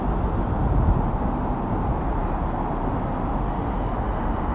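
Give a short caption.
Class 350 Desiro electric multiple unit pulling away along the track, a steady rumble of wheels and motors.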